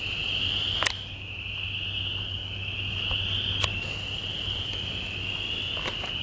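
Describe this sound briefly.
A chorus of many small frogs calling together in a continuous high-pitched trill that wavers slightly.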